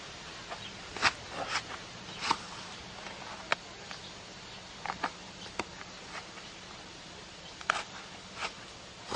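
Hand-sewing a black fur hat with needle and white thread: about a dozen short, irregular rustles and sharp ticks as the thread is drawn through the fur.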